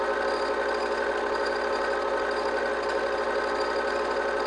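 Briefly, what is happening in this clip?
Film projector running, a steady mechanical whir and hum with a few held whining tones.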